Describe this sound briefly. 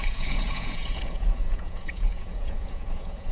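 Water splashing and sloshing around a kayak in irregular bursts as a hooked fish thrashes at the surface beside it, over a steady low rumble.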